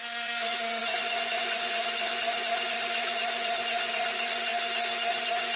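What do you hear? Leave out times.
Hydraulic forging press running steadily, a constant motor-and-pump hum under a hiss, while a hot damascus billet is squeezed between its dies.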